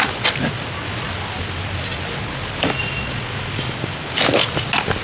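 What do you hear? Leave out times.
Scattered sharp clicks and knocks over a low steady hum.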